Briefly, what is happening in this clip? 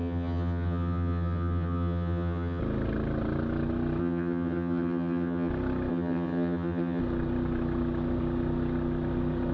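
Off-road vehicle engine running at a steady cruising speed.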